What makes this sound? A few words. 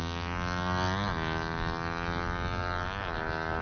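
motorcycle engine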